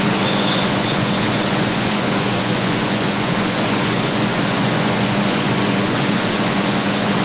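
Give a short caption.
Steady hiss with a low, even hum underneath, unchanging throughout.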